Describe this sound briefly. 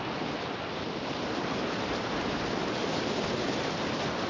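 Wind rushing over the microphone of a helmet-mounted Garmin VIRB 360 camera on a fast mountain-bike descent of a dirt forest trail, mixed with the rumble of the tyres on the trail.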